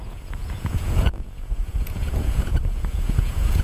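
Wind rumbling on the microphone, with a few faint soft thuds from a horse's hooves on the arena surface.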